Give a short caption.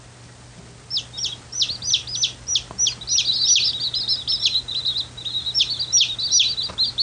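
Several day-old White Australorp chicks peeping: rapid, overlapping high-pitched cheeps from more than one bird.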